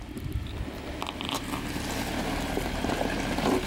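Off-road vehicle crawling up a loose rock trail: a low, steady engine sound with scattered crackling of tyres over stones.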